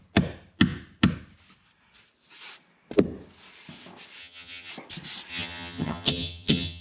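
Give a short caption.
Claw hammer tapping plastic insulation cap fasteners into rigid foam board, in runs of quick light taps, driving in caps that stand proud of the surface.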